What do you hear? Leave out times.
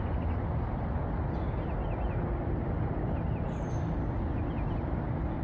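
Steady road traffic noise.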